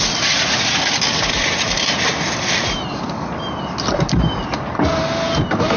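A 2022 Kia K5's power window running for about three seconds, then stopping. A few light clicks and knocks follow.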